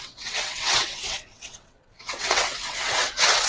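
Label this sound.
tissue paper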